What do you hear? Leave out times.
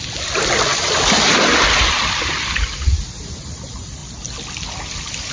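Sea waves washing ashore.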